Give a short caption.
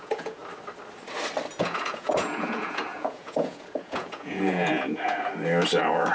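Metal tools and loose parts clinking and knocking on a workbench while a vintage sewing machine head is handled and debris is brushed aside.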